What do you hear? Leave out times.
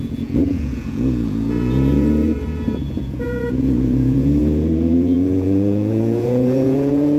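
Kawasaki inline-four motorcycle engine revving hard and easing off through the gears, its pitch climbing and falling repeatedly.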